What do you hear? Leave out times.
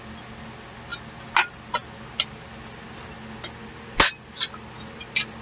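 Handheld plastic scallop paper punch snapping through cardstock.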